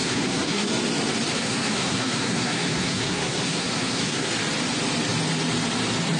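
A steady machine noise: an even hiss with a low hum under it.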